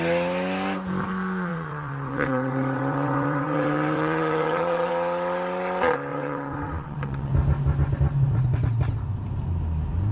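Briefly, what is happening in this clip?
Audi S3 8V's turbocharged four-cylinder through an ARMYTRIX valved exhaust, accelerating hard. The pitch climbs through the gears.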